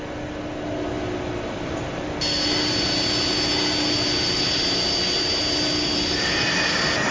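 Diamond-polishing wheel (scaife) spinning with a steady mechanical hum. About two and a half seconds in, a louder hiss with a steady high whistle comes in suddenly and holds as the diamond is worked against the wheel.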